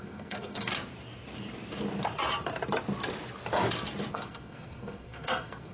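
Metal hand tools clinking, knocking and scraping against a Toyota 1ZZ-FE cylinder head that is stuck fast to the block. The knocks are scattered, some in short clusters about a second in, at about two and a half seconds and near four seconds, with the sharpest single knock about five and a half seconds in.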